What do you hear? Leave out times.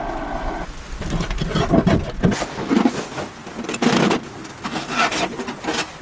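Rustling, rubbing and wooden knocks of camp work: split firewood sticks being handled and pushed into the door of a small metal wood stove, with the rustle of a puffy jacket.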